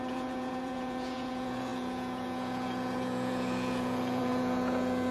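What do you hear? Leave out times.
Woodworking planer machine running with its built-in cup grinding wheel sharpening the planer blades: a steady motor hum under a grinding hiss.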